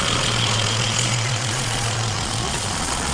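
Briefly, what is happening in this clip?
Gray Marine 140 flathead six-cylinder marine engine of a 1954 Century Resorter idling steadily.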